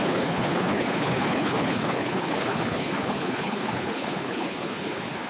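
Steady, even hiss of ocean surf and breaking waves, easing slightly toward the end.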